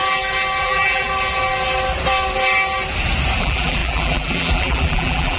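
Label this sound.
train horn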